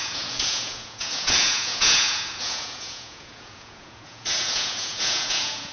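Airsoft gunfire: about a dozen separate sharp shots at irregular intervals, each trailing off in a hissy echo. There is a lull of about a second and a half in the middle, then a quicker run of shots.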